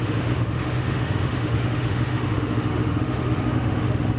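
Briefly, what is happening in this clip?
Snowmobile engine pulling away.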